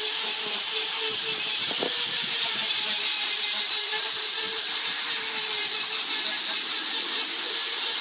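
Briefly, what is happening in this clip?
Angle grinder fitted with a sanding disc, running steadily as it sands rough wooden boards, its motor whine over the hiss of the disc on the wood.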